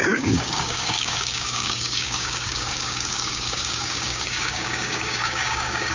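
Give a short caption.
Water running and trickling steadily.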